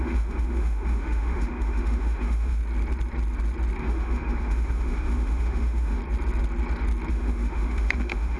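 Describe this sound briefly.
Steady, loud wind rumble buffeting the microphone of a bicycle-mounted camera while riding on tarmac, mixed with road noise from the tyres.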